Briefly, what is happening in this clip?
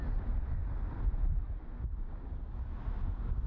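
Wind buffeting the microphone, a heavy, uneven low rumble, over a steady background of road traffic.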